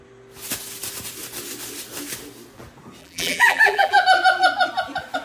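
A person laughing in a rapid, high-pitched run of short bursts, starting about three seconds in after only faint low sound.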